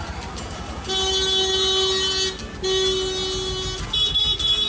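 Vehicle horns honking in a street traffic jam: three long, steady horn blasts follow one another from about a second in, the last a higher-pitched horn. A low rumble of idling engines runs underneath.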